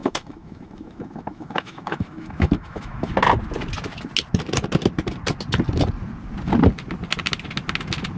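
Scattered clicks, knocks and rattles of hands and tools working on plastic engine-bay parts. The loudest is a sharp knock about two and a half seconds in, and near the end come quick clicks as hands work at the plastic airbox and intake pipe.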